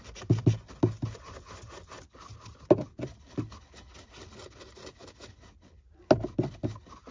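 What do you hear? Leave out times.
Detailing brush scrubbing over a car's plastic dashboard and into the empty centre-vent opening: a continuous run of short scratchy brushing strokes, with a few dull knocks from the brush and hand along the way.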